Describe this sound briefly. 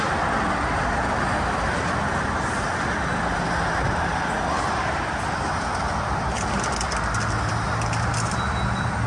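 Steady motor-vehicle noise: a car's engine hum and road rumble.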